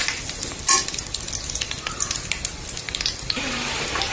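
Whole spices and curry leaves crackling and sizzling in hot oil and ghee in a pressure cooker, with faint scattered pops. One sharper click about a second in.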